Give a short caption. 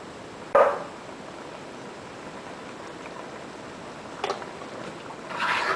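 Spoon stirring beans in thick coconut milk in an aluminium pot: short wet scraping swishes.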